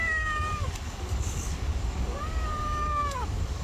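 A cat meowing twice: a short call right at the start that falls slightly in pitch, and a second, slightly longer call that rises and falls, beginning a little past two seconds in.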